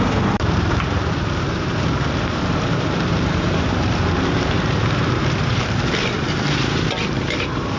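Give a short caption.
A stir-fry sizzling in a hot wok while a metal spatula stirs and scrapes it, with frequent sharp clicks of metal on metal over a steady frying hiss.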